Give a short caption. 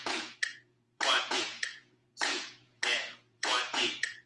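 Snare drum struck with sticks, playing a written sixteenth-note reading exercise: quick clusters of two and three crisp strokes separated by short rests, in a steady pulse. A faint steady hum runs underneath.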